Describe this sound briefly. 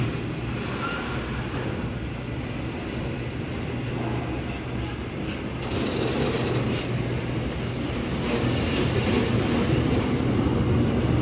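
Container freight train's wagons rolling past close by.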